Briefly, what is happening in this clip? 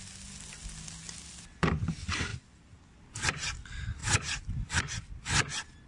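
Skewered meat sizzling over hot coals, with irregular low thumps.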